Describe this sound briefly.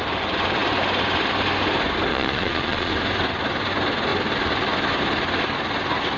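Small dump truck's engine running loudly.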